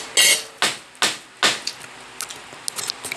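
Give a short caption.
Cutlery and dishes clinking during a meal: a spoon and fork tapping and scraping on a ceramic plate in scattered clinks.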